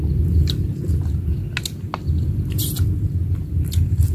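Close-up chewing and biting of food, with a steady low rumble and scattered sharp crunches.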